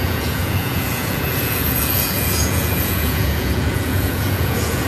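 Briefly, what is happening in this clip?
Double-stack intermodal container cars of a freight train rolling past: a steady rumble of steel wheels on rail with clicking and faint wheel squeal at times, slowly getting a little quieter.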